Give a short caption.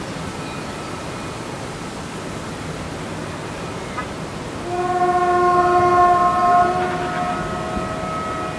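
Steady distant hum of heavy industry.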